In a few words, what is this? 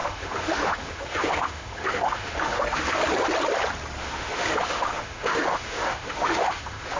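water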